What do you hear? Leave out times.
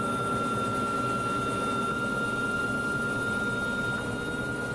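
Helicopter in flight heard from inside the cockpit.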